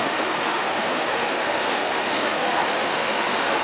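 Insects trilling steadily in a high, hissing drone that swells a little in the middle.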